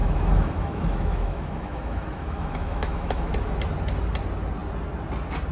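A run of light, sharp clicks and taps, about three a second for a second and a half, with one or two more near the end, over a steady low background rumble.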